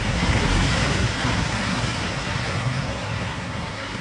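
Steady outdoor wind noise with no voices: a low rumble of wind on the microphone under an even hiss. It is loudest in the first second or two, then eases slightly.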